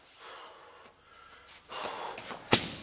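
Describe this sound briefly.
Strikes landing on Thai pads.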